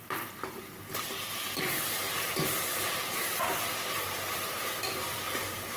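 Hot oil sizzling in a metal pot as chopped tomatoes are added and stirred in with a ladle; the sizzle grows louder about a second in. A few sharp clicks of the ladle against the pot.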